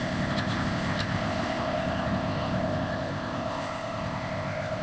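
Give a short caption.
Green Climber LV600 remote-controlled tracked slope mower running steadily under load, its Kohler engine driving the flail mulching head as it shreds heavy brush.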